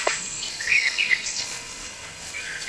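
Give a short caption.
Several songbirds singing at once in a garden morning chorus: short chirps and warbled phrases come one after another.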